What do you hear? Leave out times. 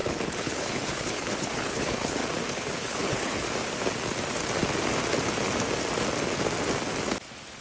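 Heavy rain falling steadily.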